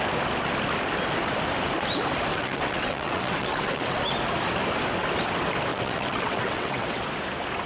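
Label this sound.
stream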